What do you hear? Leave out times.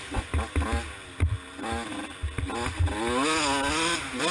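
2012 KTM 85 SX two-stroke dirt bike engine with a big bore kit, revving up and falling back again and again as it is ridden hard over the track.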